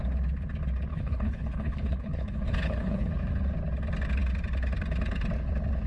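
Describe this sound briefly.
Harley-Davidson Road Glide's V-twin engine running as the motorcycle rides, mixed with wind and road noise, picked up by a camera mounted low by the front wheel.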